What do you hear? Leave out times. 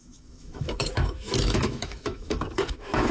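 Sharp metallic clicks and knocks.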